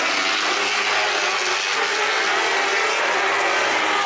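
Superbike racing motorcycles passing at speed, several engines at high revs blending into one loud, steady, many-toned howl.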